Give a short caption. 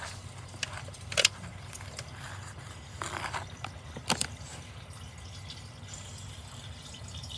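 Water running and dripping inside an in-ground drain pipe: a light trickle over a steady low rumble.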